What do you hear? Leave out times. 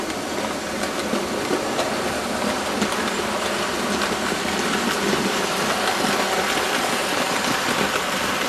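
OO gauge model steam locomotive and passenger coaches running along the track, the wheels rattling and clicking over the rail joints.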